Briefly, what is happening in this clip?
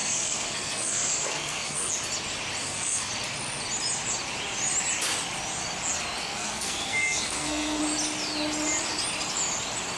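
Birds chirping in short, repeated high calls over a steady low background hum.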